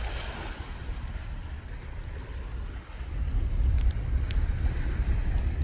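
Wind rumbling on the microphone over the wash of sea surf, the rumble growing stronger from about halfway. A few sharp crackles from the wood campfire come around four seconds in.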